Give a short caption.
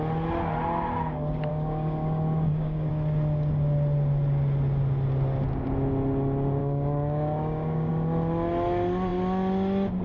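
Nissan 200SX S14a's turbocharged SR20DET four-cylinder, heard from inside the cabin under hard acceleration on track: the engine note climbs in pitch, breaks at several gear changes and climbs again.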